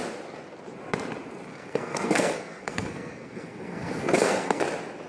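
Fireworks going off: a series of sharp bangs about a second apart, with bursts of crackling hiss about two seconds in and again about four seconds in.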